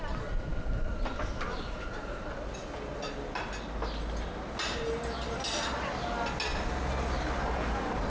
at the moment the most vivid area in small village
Višnjan, Croatia, 12 July 2014